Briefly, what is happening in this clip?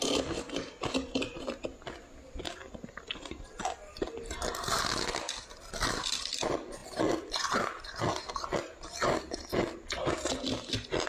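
Close-miked crunching and chewing of frozen ice blocks with a purple frosted crust.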